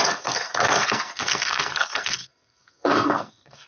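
Crackling, rustling handling noise close to the microphone as a hand works at the table, dense with sharp crinkles. It cuts out abruptly about two and a half seconds in, then comes back in one short burst.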